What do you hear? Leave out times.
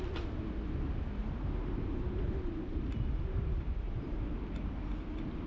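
Wind rumbling over the microphone and road noise from a bicycle ridden along an asphalt street, with a faint wavering hum and a few light ticks.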